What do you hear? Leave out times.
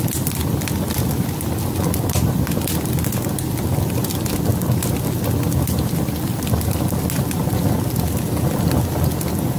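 Glowing wood embers burning down in a stove's open firebox, crackling faintly with scattered sharp pops and ticks.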